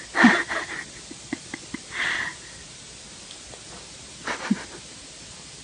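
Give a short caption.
Short breathy puffs and sniffs close by, four of them.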